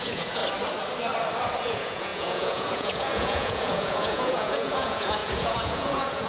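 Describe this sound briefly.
Freestyle wrestlers grappling on wrestling mats in a large hall: repeated thuds and scuffs of bodies and feet on the mats, amid the indistinct voices of many people.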